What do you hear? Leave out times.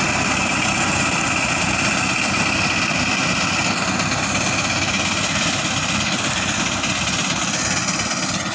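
Massey Ferguson 240 tractor's diesel engine working under load with its front-mounted reaper cutting wheat, a steady mechanical din that grows fainter as the tractor moves away.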